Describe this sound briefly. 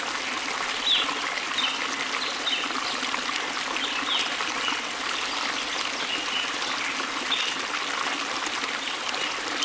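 Steady rush of running water, like a trickling stream.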